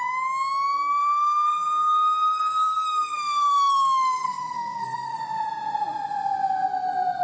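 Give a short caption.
Fire engine siren wailing. Its pitch sinks a little.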